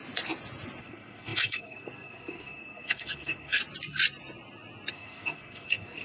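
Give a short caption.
Small scattered clicks, taps and scrapes as the plastic case and circuit board of a disassembled Panasonic portable cassette player are turned in the hands and scrubbed with a cotton swab to clean off verdigris.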